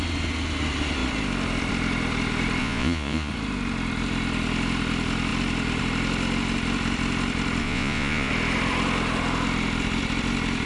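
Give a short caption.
A BMW S1000RR sport bike's inline-four engine running under way, over a steady rush of wind and road noise.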